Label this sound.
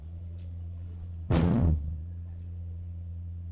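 PA hum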